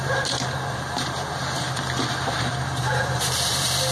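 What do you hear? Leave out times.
A 50cc youth ATV's small engine idling steadily with a fast, light ticking.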